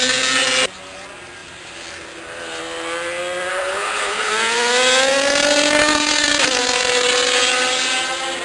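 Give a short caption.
MotoGP racing motorcycles' 800 cc four-stroke engines at high revs, the pitch climbing and falling in long sweeps as the bikes accelerate, shift and pass.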